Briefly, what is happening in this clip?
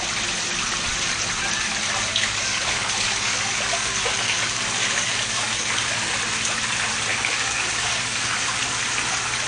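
Water trickling and splashing steadily as thin streams spill over a stacked-stone wall waterfall into a pond.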